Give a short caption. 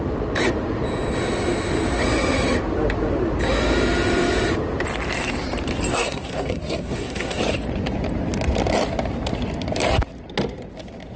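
Handling of a cordless drill driver and treated-wood stair boards: a stream of irregular clicks, taps and scrapes over a steady low hum.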